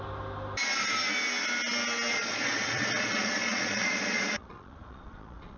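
Angle grinder grinding down a weld bead on a steel box. It starts suddenly about half a second in, runs loud and steady for nearly four seconds, then cuts off.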